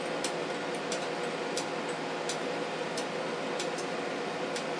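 Steady whirring and hum of several powered-up bench test instruments' cooling fans. Light, sharp clicks come through it about once every half second to second.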